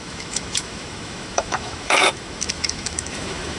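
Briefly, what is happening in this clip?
Coins dropped one at a time through the slot of a small wooden bank, clinking as they fall inside: three sharp clinks, the last well after the first two, with fainter ticks between.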